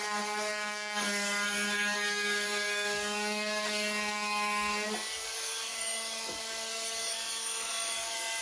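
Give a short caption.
Corded oscillating multi-tool switched on.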